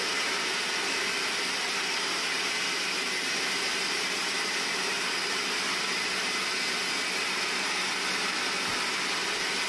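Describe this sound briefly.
Sawmill band saw running steadily, an even, unbroken machine noise with no pauses or changes.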